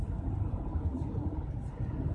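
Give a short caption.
Steady low rumble of a moving car, road and engine noise, heard from inside the cabin.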